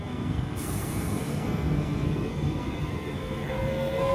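Train approaching on the line: a low rumble growing louder, with a thin whine coming in near the end.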